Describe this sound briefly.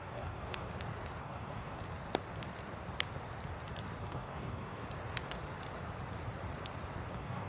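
Wood campfire crackling, with scattered sharp pops and snaps at irregular intervals over a steady rushing background that is most likely the river.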